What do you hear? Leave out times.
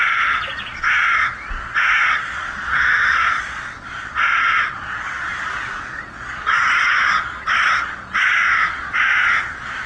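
Crows cawing over and over.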